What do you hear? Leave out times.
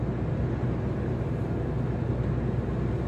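Truck engine and road noise heard from inside the cab at steady motorway speed: a continuous low drone.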